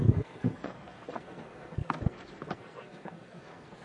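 A vehicle rolling slowly over a rough dirt track, heard from inside the cab with the window open. A loud low rumble comes at the start, then a few scattered knocks and thumps from the ride.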